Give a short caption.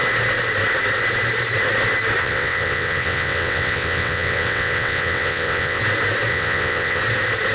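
Harsh noise wall: a loud, unchanging wall of distorted static with a low rumble underneath and a thin steady whistle high in the mix.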